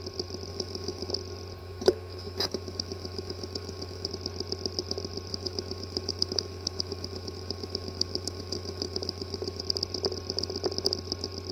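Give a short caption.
Hard drive with a physically damaged head-disk assembly, running with a steady hum and whine under a rapid, irregular ticking.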